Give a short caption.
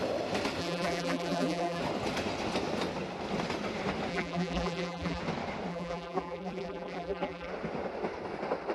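Yellow railway track-maintenance machines (a Plasser & Theurer 09-32 CSM tamper coupled with a Marub MP150) running past on the rails, with engine noise and wheel clatter that swell as they approach.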